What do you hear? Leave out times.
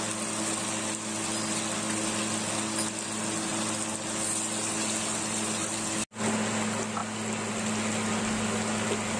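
Pork hocks deep-frying in a large pan of hot oil, sizzling and bubbling steadily over a constant low hum.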